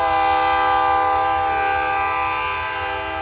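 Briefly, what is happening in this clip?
Freight locomotive's air horn sounding a chord in three blasts.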